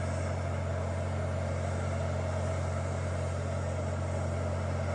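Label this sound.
gas torch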